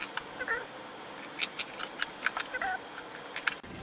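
Scissors snipping through a paper printout, a run of short, irregular snips, with a couple of faint squeaks in between.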